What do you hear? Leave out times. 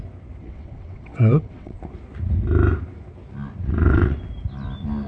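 Bison grunting.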